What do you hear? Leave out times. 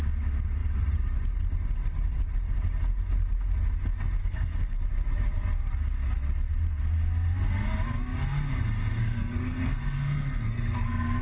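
Motorcycle engine running at a steady cruise with heavy wind rush over the onboard microphone.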